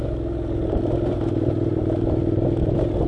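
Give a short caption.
Honda NC700 motorcycle's 670 cc parallel-twin engine running steadily while riding a dirt road, with clatter from the rough surface.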